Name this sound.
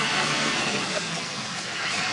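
ambience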